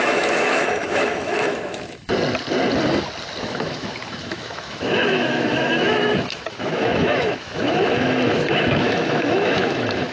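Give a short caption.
RC4WD Trail Finder 2 scale RC truck's electric motor and gears whining as it crawls through mud and water, the pitch rising and falling with the throttle and dropping out briefly a couple of times.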